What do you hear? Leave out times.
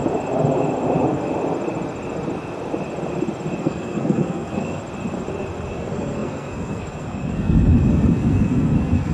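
Distant thunder rumbling low and long.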